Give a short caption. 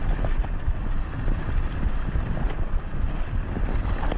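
Wind buffeting the microphone of a mountain bike rider's camera, over the rumble of knobby tyres rolling on a dirt road and a constant patter of small knocks and rattles from the bike bouncing over the bumps.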